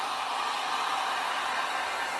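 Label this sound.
heat gun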